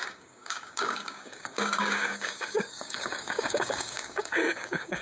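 Diet Coke foaming up and gushing out of a plastic 2-liter bottle after Mentos drop in, a fast, irregular run of crackles and splashes as the fizzing soda sprays and spatters. Brief vocal noises from the drinker come through about three and a half and four and a half seconds in.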